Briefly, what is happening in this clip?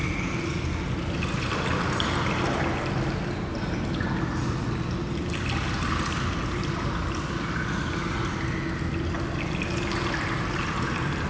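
Water running and trickling steadily in an indoor pool, with a low steady hum underneath.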